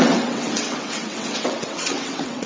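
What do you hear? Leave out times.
Footsteps going down a stairwell.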